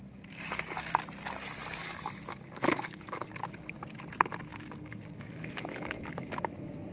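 Rustling and scattered crackling clicks as a net-covered fish trap is gripped, turned and laid over in wet grass, with a few sharper clicks among them.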